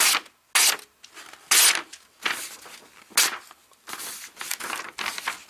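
SOG Fielder XL folding knife's mirror-polished blade slicing through a sheet of paper: about ten quick cuts, each a short sharp swish. The blade cuts cleanly, sharp out of the box.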